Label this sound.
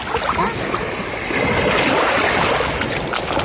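ocean waves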